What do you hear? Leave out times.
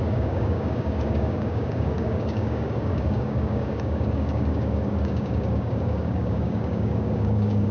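Cabin noise of a moving coach bus.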